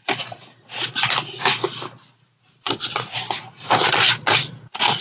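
Paper being handled, rustling and crinkling in several short bursts.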